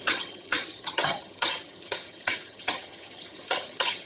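Onion, garlic and ginger sizzling in hot canola oil in a pan as they sauté, with a utensil scraping and knocking against the pan about twice a second as they are stirred.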